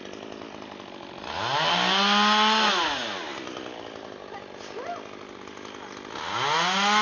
Soundscapes > Other
Stihl chainsaw with sneeze and planes
Crew from Malamute Tree Services uses a chainsaw to remove branches from a May tree at a residence in the Riverdale neighbourhood of Whitehorse, Yukon. Sounds include both idling and intermittent sawing, with some voices and a random sneeze in the mix as well. When the saw finally shuts off, a small plane and more distant jet can be heard flying overhead. More voices and car horn in background. Recorded on handheld Zoom H2n in stereo on August 26, 2025.
chainsaw, aircraft, yukon, idle, flyover, whitehorse, riverdale, noise, stihl, city, engine, field-recording, sneeze, tree-pruning